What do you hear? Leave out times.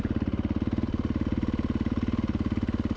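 Yamaha YZ450FX four-stroke dirt bike engine being ridden along a dusty forest trail, its pitch rising and falling with the throttle.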